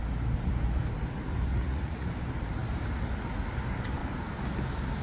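Steady outdoor background noise, a low rumble with a hiss over it, with a few faint clicks scattered through.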